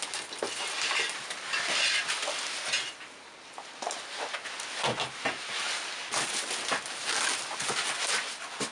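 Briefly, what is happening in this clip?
Rustling and handling noise of shoes being picked up and set down on a table, with a few sharper knocks as a pair is put down.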